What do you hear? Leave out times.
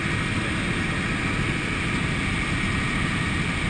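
Helicopter in flight heard from inside the cabin: a steady drone of engine and rotors with a few constant high tones on top.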